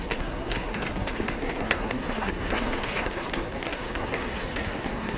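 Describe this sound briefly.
Mountain bike rolling over a rough dirt road: tyres crunching on loose grit, with irregular rattles and clicks from the bike.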